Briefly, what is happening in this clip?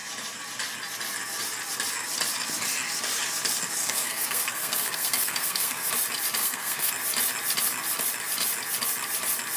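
Keller Jefferson model 601 power hacksaw running, its blade sawing back and forth through a solid aluminium bar in an even stroke-by-stroke rhythm.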